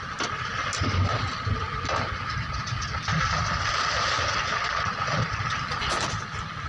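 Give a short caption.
Excavator diesel engine running steadily with a constant high whine.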